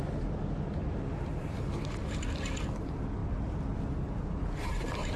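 Steady low rumbling noise with a brief louder knock about five seconds in.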